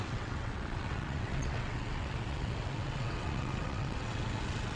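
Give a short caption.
Road traffic heard from within the flow of a busy city street: a steady low rumble of motorbike and car engines and tyres, with vehicles passing close by.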